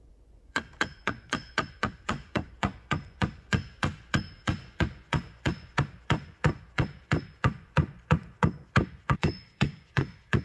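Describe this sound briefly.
A wooden stake being driven into the ground by blows from a wooden mallet cut from a log.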